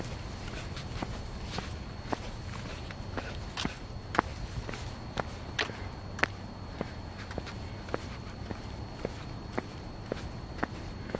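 Footsteps of a person walking on asphalt at an even pace, about two steps a second, one of them louder about four seconds in.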